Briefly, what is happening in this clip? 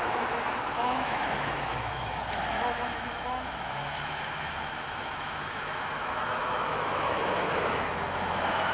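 Passing road traffic: cars going by, their tyre and engine noise swelling and fading, over a low steady hum.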